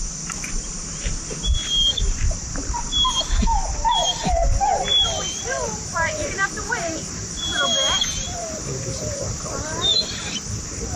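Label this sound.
dog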